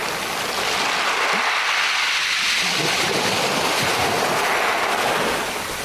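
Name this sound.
ocean waves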